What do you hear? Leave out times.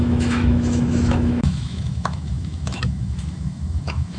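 Whittling knife cutting into basswood: short, irregular snicks and scrapes of the blade paring off shavings as a small saucer is carved.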